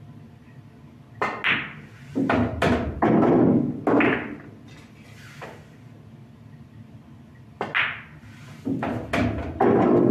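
Pool balls in play: two shots about six seconds apart. Each is a cluster of sharp clacks (cue tip on cue ball, ball on ball) followed by a longer rolling rumble as the object ball drops into a pocket and runs down the table's ball-return channel.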